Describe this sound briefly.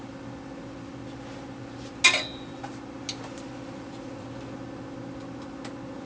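Steady hum of a running Intoxilyzer 5000 breath-alcohol instrument.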